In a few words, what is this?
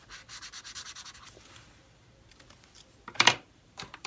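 felt-tip pen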